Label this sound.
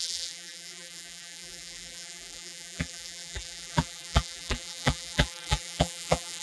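chest tapping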